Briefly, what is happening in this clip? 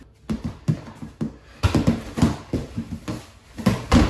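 Feet stepping and shuffling on a foam wrestling mat, with irregular thuds and slaps as a wrestler and a grappling dummy go down onto the mat during repeated throws. A handful of the impacts stand out as much louder than the rest, and the room gives them a slight echo.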